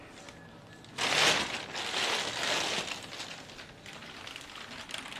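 Thin plastic bag rustling and crinkling as it is pulled off a flat-screen TV. It starts suddenly about a second in, is loudest for a couple of seconds, then goes on as fainter rustling.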